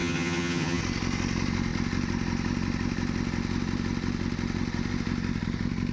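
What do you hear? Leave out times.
2006 Kawasaki ZX-6R 636's inline-four engine idling steadily through a Yoshimura RS-5 slip-on exhaust.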